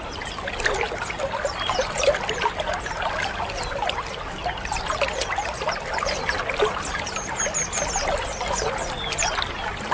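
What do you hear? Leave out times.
A colony of white-eyes (pleci) twittering and chirping together: a dense chorus of many short, quick calls without a break.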